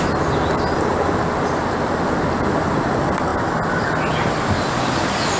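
Steady outdoor background hiss, strongest in the highest pitches, with one sharp click about three seconds in.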